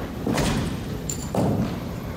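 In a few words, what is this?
drill team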